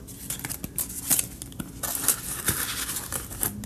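Paper banknotes and a plastic cash envelope rustling and crinkling as they are handled, with scattered short flicks and crinkles.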